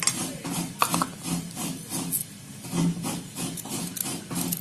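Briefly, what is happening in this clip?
Knife peeling garlic cloves by hand: a quick run of short scraping and rubbing strokes of the blade against the cloves and their papery skins.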